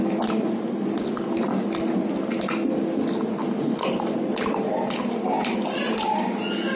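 Close-up chewing and biting of samosa and jalebi, with irregular crunching clicks from the mouth.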